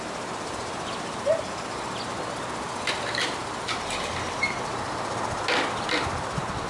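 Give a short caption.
Outdoor ambience.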